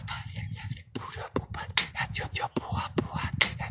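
Human beatboxing: a quick run of sharp, breathy mouth percussion, with the snare made on an in-breath, a fast sucking against the roof of the mouth, so the beat runs on without pausing to breathe.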